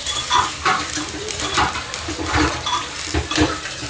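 Metal kitchen utensils clinking and scraping: a spatula stirring in a cooking pan on a gas stove and dishes being handled at the sink, in a run of irregular sharp clinks about one or two a second.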